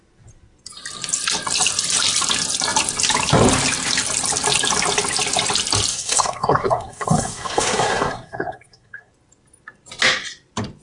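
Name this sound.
kitchen tap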